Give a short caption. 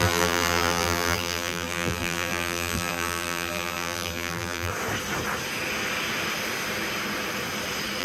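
Hokwang (Dolphin) hand dryer starting as hands go under it, running with a steady loud rush of air.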